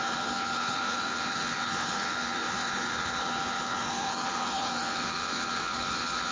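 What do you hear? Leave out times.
Electric hair clipper running with a steady buzz as it cuts a fade into short hair.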